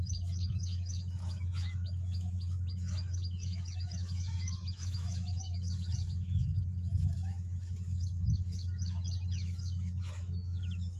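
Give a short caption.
Dry red dirt clumps crumbling between the fingers.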